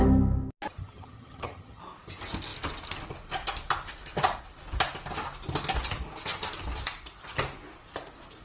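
A short, loud low burst that cuts off sharply under a second in, then a run of irregular knocks, thumps and rattles as a heavy cat jumps against a door and clings to its handle.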